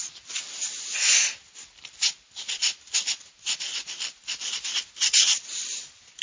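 Pen scratching across paper in many quick, irregular strokes.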